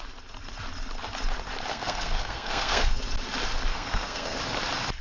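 Dry Quikrete Fast-Setting concrete mix pouring from its paper bag into a post hole: a steady gritty hiss that cuts off suddenly about five seconds in. Wind rumbles on the microphone underneath.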